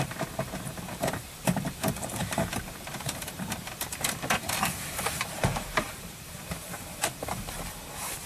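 Scattered small plastic clicks and knocks of an OBD-II cable connector being handled and plugged into a car's diagnostic port under the dashboard, with one sharper click near the end.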